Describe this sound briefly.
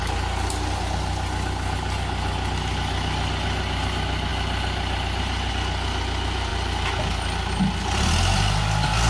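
John Deere farm tractor's engine running steadily as the tractor pushes into brush.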